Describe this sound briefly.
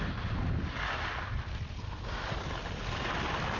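Wind buffeting the microphone during a ski run.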